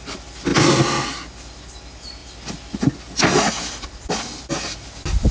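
Embroidery needle and thread being pulled through cotton fabric held taut in a hoop: a series of short rasping swishes, the loudest about half a second in and again about three seconds in.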